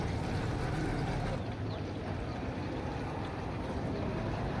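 Hot oil sizzling and bubbling in a large karahi as handfuls of shredded-potato pakora batter are dropped in to deep-fry, over a steady low rumble. About a second and a half in the sound changes abruptly, losing much of its hiss.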